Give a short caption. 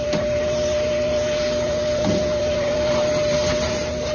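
A few sharp knocks.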